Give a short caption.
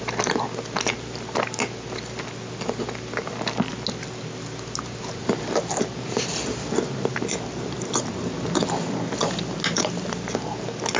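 Close-miked eating: biting into and chewing baked cream cheese tart, with many small crunches from the pastry crust and wet mouth sounds. A faint steady hum runs underneath.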